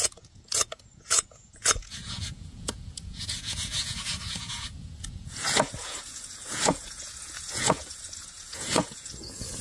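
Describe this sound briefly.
Cooking sounds on a wooden board: a string of sharp knocks and taps, in two runs of loud strokes with stretches of soft hiss between.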